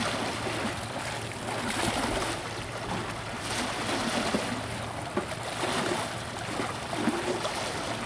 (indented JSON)
{
  "title": "淡水區文化里, New Taipei City - tide",
  "date": "2016-03-02 12:23:00",
  "description": "The river, tide\nZoom H2n MS+XY",
  "latitude": "25.17",
  "longitude": "121.43",
  "timezone": "Asia/Taipei"
}